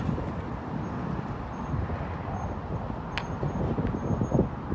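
Sandstorm wind rushing over and buffeting the phone's microphone, a low gusty noise that swells and dips, with road traffic running underneath.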